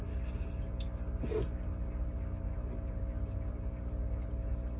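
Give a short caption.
Aquarium filter running: water trickling over a steady low hum.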